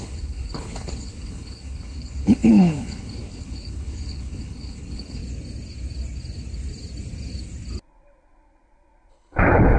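A single shot from a big-bore Remington 700 elephant rifle firing a 500-grain bullet: one sudden, very loud blast near the end that rings on and fades.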